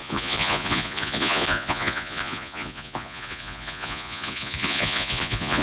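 Cellophane shrink-wrap crinkling and tearing as it is peeled off a plastic Blu-ray case. The crackles come in an irregular run, with a louder sharp snap near the end.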